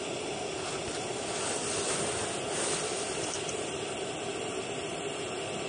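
Portable Shmel gas burner running with a steady, puffing roar and hiss.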